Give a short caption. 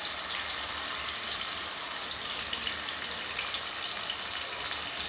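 Marinated mutton pieces sizzling and crackling as they shallow-fry in a little hot oil in a pan.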